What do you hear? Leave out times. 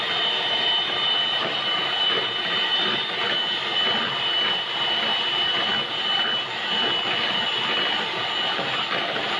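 Electric hand mixer running steadily at one speed, its beaters working through cake batter, with a constant high motor whine.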